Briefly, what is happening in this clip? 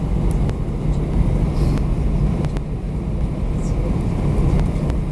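Inside the cabin of an Airbus A320-214 taxiing after landing: a steady low rumble from its CFM56 engines at idle and the wheels rolling on the taxiway, with a few light clicks.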